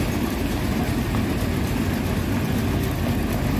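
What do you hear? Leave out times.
Street traffic running steadily, with vehicle horns honking: one short toot early.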